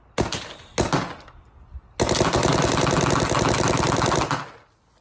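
Shocker RSX electropneumatic paintball marker firing: a few single shots about half a second apart, then a rapid string of shots lasting about two and a half seconds.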